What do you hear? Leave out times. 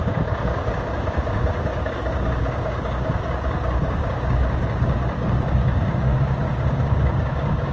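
Bell B40D articulated dump truck's Mercedes OM501LA V6 diesel running at a steady idle.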